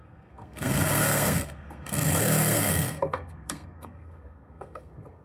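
Sewing machine running in two short runs of about a second each, stitching along the edge of the lining to tack it to the kameez fabric, followed by a few clicks.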